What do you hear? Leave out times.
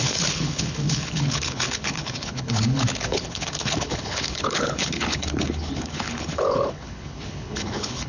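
Dry fallen leaves and plants rustling and crackling in irregular bursts.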